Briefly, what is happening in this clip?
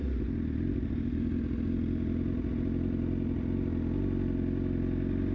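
2018 BMW S1000R's inline-four engine through a full Akrapovic exhaust, heard while riding.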